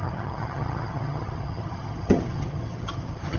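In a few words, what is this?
car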